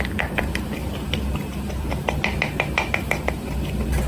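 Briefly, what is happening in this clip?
Metal-tipped dotting tool scraping and crushing pressed powder blush in its plastic compact.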